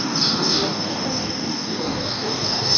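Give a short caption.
Outdoor insect and bird ambience: a steady, high-pitched insect tone that runs throughout.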